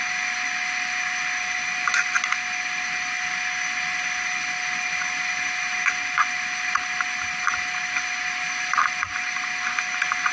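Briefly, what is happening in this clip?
CNC milling machine chamfering an aluminum part under flood coolant.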